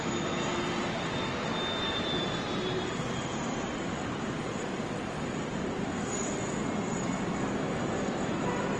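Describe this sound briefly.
Jet airliner turbofan engines running on the airfield, a steady rush of noise with a faint high whine that rises and falls in pitch.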